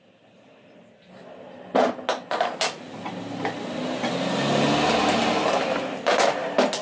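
Sharp metal clinks of bicycle fork parts and Allen keys being handled on a workbench: a few about two seconds in and a cluster near the end. Between them a steady vehicle-like rumble swells and then fades, as of a vehicle going by.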